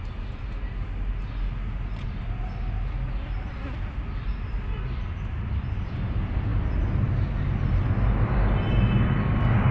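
Steady outdoor background noise, a low rumble with a hiss over it, growing louder toward the end.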